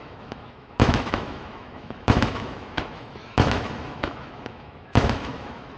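Aerial fireworks shells bursting in a steady barrage: a loud bang about every second and a quarter, each fading away over about a second, with smaller pops in between.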